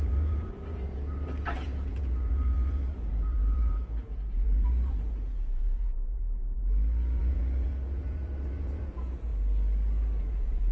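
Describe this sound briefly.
Caterpillar 140M motor grader's diesel engine running under load with a deep rumble.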